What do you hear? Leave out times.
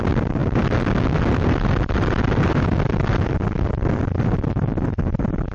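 Motorcycle riding at speed, with loud, steady wind rush over the microphone and the engine running beneath it.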